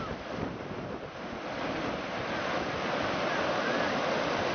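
Rough surf breaking close by, a steady wash of waves, with wind buffeting the microphone.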